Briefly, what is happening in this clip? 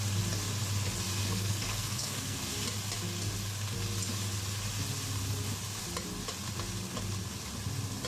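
Thin slices of beef frying with red onion, red bell pepper and garlic in a nonstick wok: a steady sizzle, with light clicks as chopsticks turn the meat. A steady low hum runs underneath.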